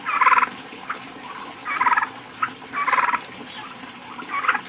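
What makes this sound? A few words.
turkey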